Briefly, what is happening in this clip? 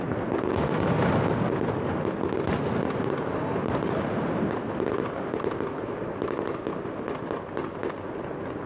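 Aerial fireworks display: a rapid succession of shell bursts and sharp reports over a continuous crackle.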